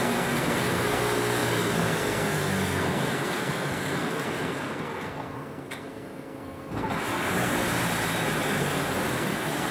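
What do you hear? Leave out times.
Eurobend coil-fed rebar straightening-and-cutting machine running.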